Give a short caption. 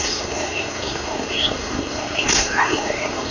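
Sheaves of rice paddy beaten by hand against a stone slab to knock the grain loose.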